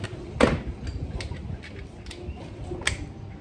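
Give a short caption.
Wrench working the bolts of a trailer coupling: irregular sharp metallic clicks and clinks.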